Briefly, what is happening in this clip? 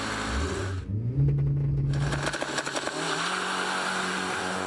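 The 1.8 turbo engine of a VW Golf II drag car, first a steady rushing noise.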